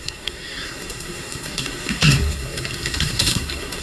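Computer keyboard keystrokes: scattered taps, with a quicker run of keys about two seconds in.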